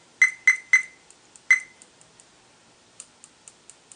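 Fluke 87 multimeter's beeper giving five short high beeps, three of them in quick succession, followed near the end by a few faint light clicks.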